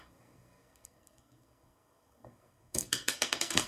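Hard plastic K'nex pieces clicking and clattering as they are handled: a couple of single clicks, then a rapid run of clicks lasting about a second near the end.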